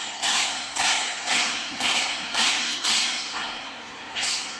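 Plastic bag rustling as hands handle bagged spare parts, in about eight quick rustles roughly two a second, with one more after a short pause near the end.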